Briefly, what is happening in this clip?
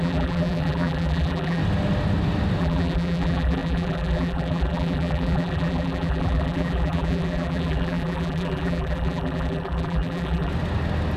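Marine diesel engines of a cargo ship and an assisting tugboat running, a steady low rumble.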